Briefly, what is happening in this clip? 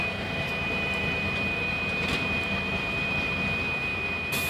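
Mercedes-Benz O345 Conecto city bus heard from inside the cabin, its diesel engine running with a steady low hum.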